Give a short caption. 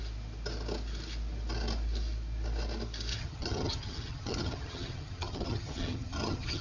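Scissors cutting through a paper bodice pattern along a newly drawn neckline, irregular snipping and scraping strokes over a low steady hum.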